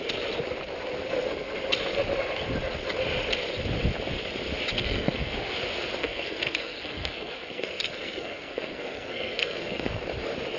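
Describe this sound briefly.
Cross-country skis sliding and scraping over groomed snow, with wind buffeting the microphone in low gusts. A few sharp clicks stand out along the way.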